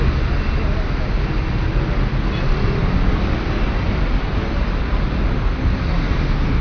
Zhongshan N. Rd., Zhongshan Dist - walking on the Road
Walking on the road （ZhongShan N.Rd.）from Nanjing W. Rd. to Chang'an W. Rd., Traffic Sound, Binaural recordings, Zoom H4n + Soundman OKM II
20 January 2014, 13:11